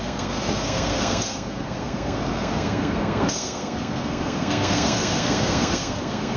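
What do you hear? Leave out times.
YUZKOR SBPL 200 automatic section painting line running with a steady low drone and hum.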